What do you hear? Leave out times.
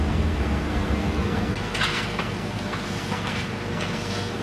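Steady machine hum and air noise of a commercial kitchen.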